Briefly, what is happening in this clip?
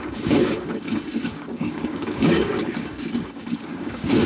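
Traditional rope-driven butter churn.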